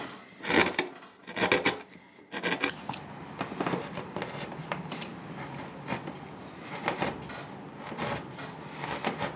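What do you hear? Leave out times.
Hand-pushed carving gouge slicing and scraping through wood while cutting low-relief carving: a run of short scraping cuts, one after another.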